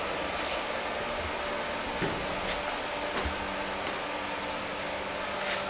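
Steady machinery hum with a few held tones, like the ventilation drone of an underground car park, broken by scattered light knocks and clicks of footsteps and bags being handled; the sharpest knock comes about one and a half seconds in.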